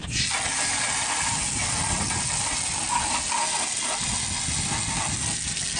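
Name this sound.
hose spray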